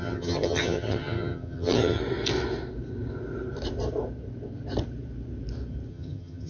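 Small plastic toy pieces handled and pressed together by fingers: a string of sharp clicks and snaps with light handling noise between, the loudest snap about one and a half seconds in.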